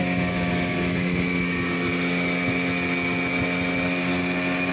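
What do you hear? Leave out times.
Outboard motor driving a long river boat at speed, with water rushing along the hull and wind on the microphone.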